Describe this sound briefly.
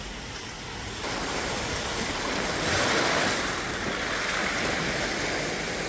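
Small sea waves washing in among shoreline rocks.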